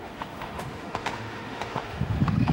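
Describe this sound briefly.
Hanoverian horse's hoofbeats at the trot on sand arena footing, a run of short sharp strikes.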